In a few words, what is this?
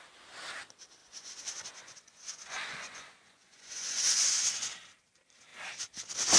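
handling noise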